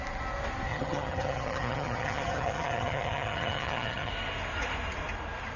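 Farm tractor towing a trailer drives past on the road, giving a steady low rumble of engine and rolling wheels.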